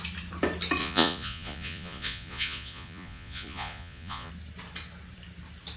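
Two people eating noodles: a run of soft clicks and smacks from chewing, with wooden spoons and chopsticks tapping bowls and a pan, two of the clicks louder about half a second in. A faint, low, steady hum lies underneath.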